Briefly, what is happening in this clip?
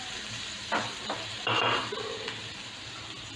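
Metal spatula knocking and scraping against a stainless steel wok while stir-frying, over a light sizzle that fades.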